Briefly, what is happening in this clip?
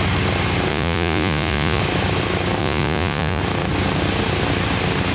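Two Wright R-1820 Cyclone nine-cylinder radial engines of a B-17 bomber idling with their propellers turning, a steady loud rumble of rapid firing. They are warming up after a cold start.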